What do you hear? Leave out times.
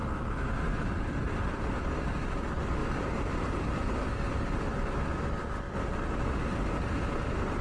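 Yamaha NMAX scooter's single-cylinder engine at full throttle from a standstill. After a moment of idling.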